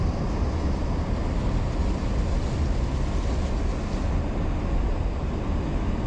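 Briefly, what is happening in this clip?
Steady low rumble of a car's engine and tyres on a wet, partly flooded road, heard from inside the cabin.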